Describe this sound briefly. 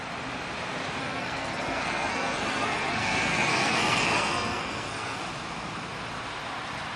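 Street traffic.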